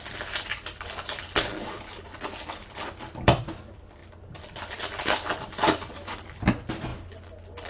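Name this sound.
card pack wrapper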